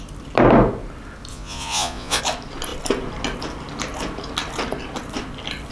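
Person chewing a mouthful of oyster mushroom dipped in hot sauce: many small irregular mouth clicks, with one short loud puff of noise about half a second in.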